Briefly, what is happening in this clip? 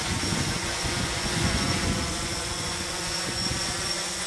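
XAircraft X650 quadcopter's four brushless motors and propellers whirring in a steady hum as it hovers. A few low, gusty rumbles come and go.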